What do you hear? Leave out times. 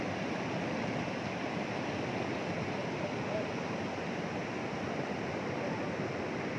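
Rocky mountain stream rushing and splashing over boulders, a steady rush of water.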